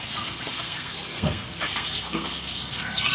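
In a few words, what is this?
bird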